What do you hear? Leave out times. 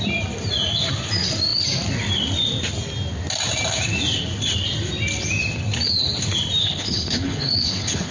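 Small birds chirping and calling: many short, quick notes, repeated throughout, some overlapping.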